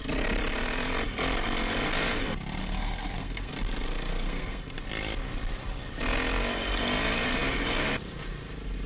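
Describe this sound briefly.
KTM 450 dirt bike's single-cylinder four-stroke engine being ridden.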